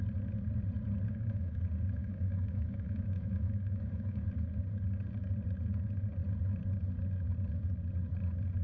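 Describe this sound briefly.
Steady low rumble of wind and road vibration picked up by a handlebar-mounted camera on a moving bicycle, with a few brief knocks from bumps.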